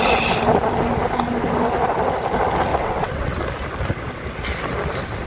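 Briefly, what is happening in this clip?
Wind rushing and tyre noise from a bicycle in motion, an even rushing sound.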